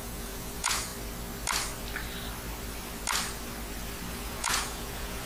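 Computer mouse clicking four times at uneven intervals, short sharp clicks over near silence.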